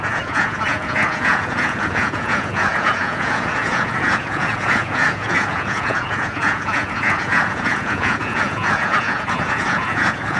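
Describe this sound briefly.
A large flock of domestic ducks quacking all at once, a dense, continuous chorus of overlapping quacks with no pause.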